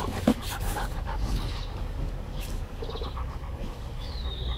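A dog panting quietly. There is a faint knock about half a second in and a thin, high falling whistle near the end.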